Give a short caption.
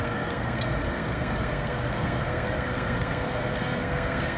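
Countertop convection oven running: a steady fan hum with a faint whine.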